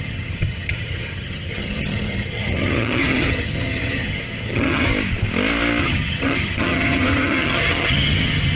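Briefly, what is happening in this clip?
Off-road dirt bike engine revving up and falling back again and again, with scattered knocks and clatter.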